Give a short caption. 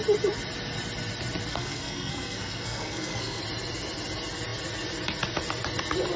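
Havanese puppies at play.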